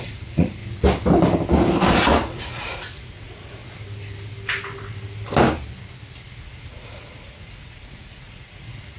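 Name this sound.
torch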